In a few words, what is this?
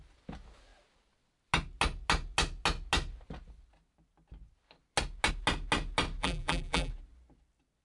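hammer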